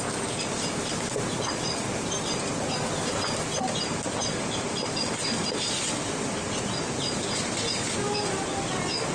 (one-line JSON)
{"title": "Martin Buber St, Jerusalem - Library At Bezalel Academy of Arts and Design", "date": "2019-03-25 10:35:00", "description": "Library At Bezalel Academy of Arts and Design.", "latitude": "31.79", "longitude": "35.25", "altitude": "811", "timezone": "Asia/Jerusalem"}